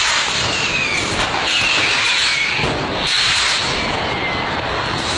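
Fireworks fizzing and hissing in a street: a dense, loud hiss that swells several times, with short high whistles about one and a half to two and a half seconds in.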